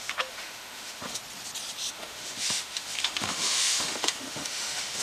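Scattered clicks and scraping from a half-inch ratchet and socket on the crankshaft pulley bolt. The engine is being turned over by hand to roll the stretch-fit accessory belt off with a removal tool.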